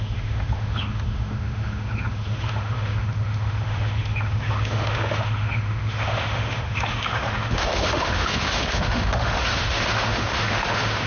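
Water sloshing and trickling around a stand-up paddle board in shallow water. About seven and a half seconds in it gets louder and splashier as the board is paddled along.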